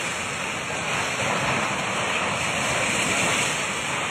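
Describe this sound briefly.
Loud, steady rushing roar of the flooded Swat River in full spate, with wind buffeting the microphone.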